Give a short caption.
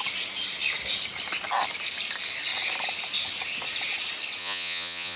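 A dense chorus of insects chirring, high-pitched and steady.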